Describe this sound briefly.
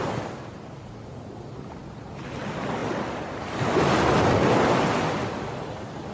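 Sea waves washing in, in two swells of surf.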